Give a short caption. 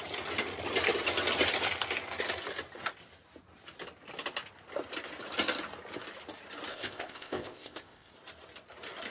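A riding mower pushed by hand with its engine off.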